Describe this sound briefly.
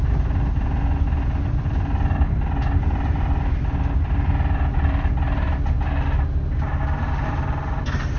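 Steady low rumble of a city bus's engine and running gear heard inside the driver's cab as the bus drives slowly, with a faint hum and a few light clicks.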